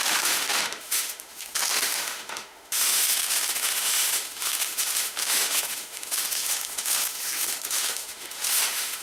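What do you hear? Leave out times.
Thin paper burger wrappers rustling and crinkling in irregular bursts as cheeseburgers are unwrapped by hand.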